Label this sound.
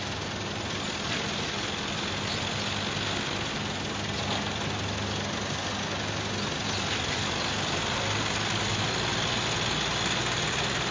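tractor engine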